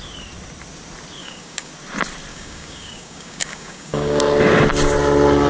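A boat motor starts with a steady hum of several even tones, coming in suddenly about two-thirds of the way through. Before it there are only faint clicks.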